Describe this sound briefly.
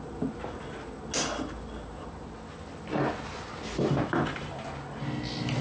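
Flex-shaft rotary tool: a few sharp metallic clicks as a bit is fitted into the handpiece.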